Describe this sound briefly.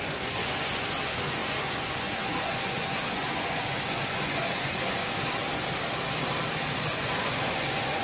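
Industrial belt conveyor running.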